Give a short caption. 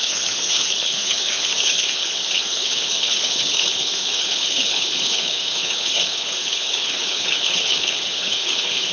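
Eggplant slices frying in hot oil in a kadai, a steady sizzling hiss that fills out as more pieces go into the pan.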